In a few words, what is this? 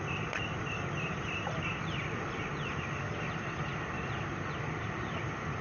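bird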